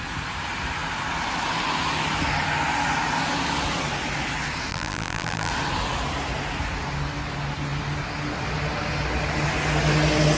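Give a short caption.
Road traffic passing close by on a city street.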